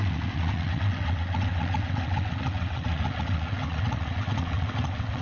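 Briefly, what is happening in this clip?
1985 Harley-Davidson Ironhead Sportster's 1000 cc air-cooled V-twin idling steadily.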